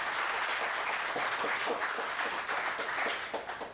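A small audience applauding with many hands clapping, the applause fading away near the end.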